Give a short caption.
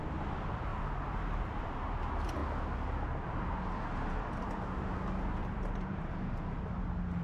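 A heavy truck's diesel engine running steadily, with traffic passing.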